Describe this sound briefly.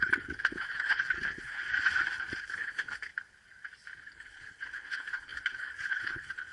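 Steady high whine of the crab boat's engine running, with irregular low knocks and rustling from crabs and gear being handled on the deck.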